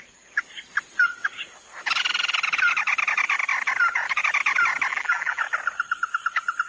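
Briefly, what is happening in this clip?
Crake calling.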